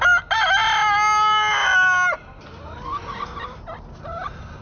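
Rooster crowing once: a short opening note, then a long held call of about two seconds that cuts off sharply. Quieter, shorter chicken calls follow.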